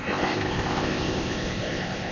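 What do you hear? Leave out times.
Diesel tractor engines, a Sonalika DI 50 three-cylinder and the rival tractor chained to it, running at full throttle under heavy load in a tug of war.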